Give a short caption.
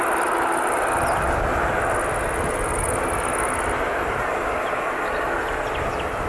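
Distant jet engine noise from an Airbus A321's CFM56 turbofans on final approach.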